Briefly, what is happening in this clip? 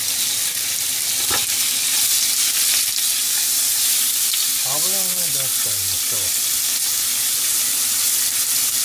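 Slices of pork belly sizzling steadily in a frying pan over a gas flame.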